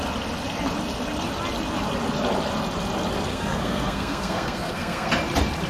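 Indistinct chatter of a crowd over a steady low rumble, with one brief knock about five seconds in.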